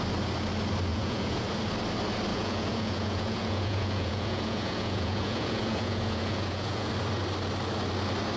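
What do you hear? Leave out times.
High Speed Train (InterCity 125) diesel power cars running under power as the train pulls away along the platform, a loud steady low drone.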